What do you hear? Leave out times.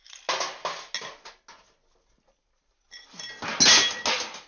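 China and cutlery clattering and clinking as tea is served, in two bursts.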